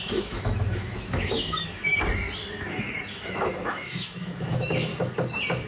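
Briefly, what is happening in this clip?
Small birds chirping over footsteps on a dirt floor and a wooden plank door being pushed open.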